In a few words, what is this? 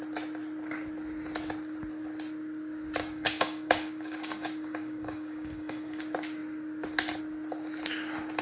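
screwdriver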